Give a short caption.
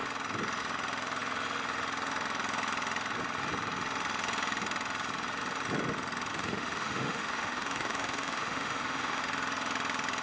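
Single-cylinder diesel engine of a two-wheel power tiller running steadily and working hard as it hauls a loaded cart of rice sacks through deep mud, with its knocking diesel beat throughout.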